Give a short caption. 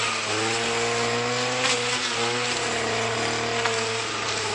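Stihl FS 460 two-stroke brushcutter with a metal blade, running at high revs while cutting wet, tall grass; its pitch dips and recovers as the blade takes load.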